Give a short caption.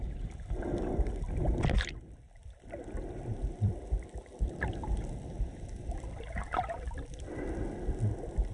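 Muffled underwater sound heard through an action camera's waterproof housing: a low, rumbling wash of moving water that swells and fades, with several sharp knocks scattered through it.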